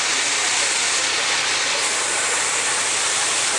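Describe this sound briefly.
Steady hiss of background noise.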